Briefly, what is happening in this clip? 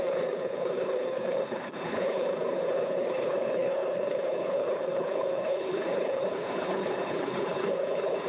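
Grinding machine running steadily, its sound dipping briefly a few times.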